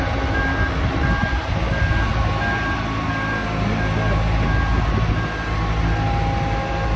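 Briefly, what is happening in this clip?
Marine Travelift boat hoist running its engine as it drives along carrying a sailboat, with its motion warning alarm beeping at a steady pace throughout.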